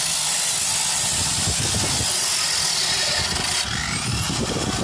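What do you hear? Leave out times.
Handheld power cutting tool running continuously as it cuts through the Land Rover Discovery's steel body.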